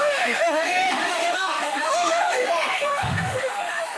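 Speech only: a man talking fast into a stage microphone, with other voices chattering over him.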